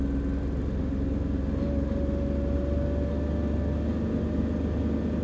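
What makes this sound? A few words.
diesel engine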